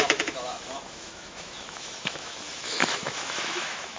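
People's voices in the first second, with a quick run of sharp clicks just after the start and a couple of single knocks later on.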